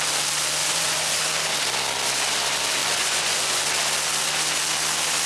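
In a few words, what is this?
motorcycle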